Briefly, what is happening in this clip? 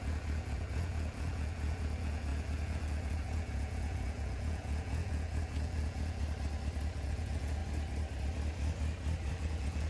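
Honda CBF 600 N's inline-four engine running at raised revs.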